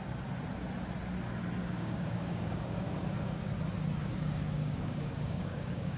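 Steady low rumble of a motor running in the background over a constant hiss, swelling slightly in the middle.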